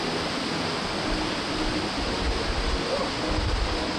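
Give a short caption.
Steady rush of a waterfall pouring down a rock cascade in a canyon.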